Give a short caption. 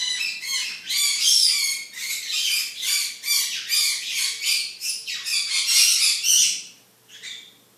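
A bird squawking in repeated rough, high-pitched bouts.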